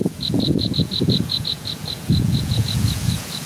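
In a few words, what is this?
insect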